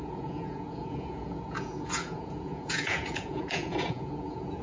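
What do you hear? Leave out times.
Eggs being cracked into a blender jar: sharp taps of eggshell against a hard edge.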